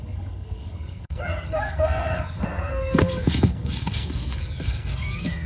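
A rooster crowing, with chickens clucking. About a second in, the sound cuts abruptly, then comes a crow ending in one long held note, with a few sharp knocks around the middle.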